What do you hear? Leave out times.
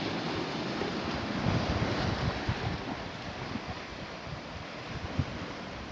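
Sea waves washing and breaking against shoreline rocks, a steady surf that swells and ebbs.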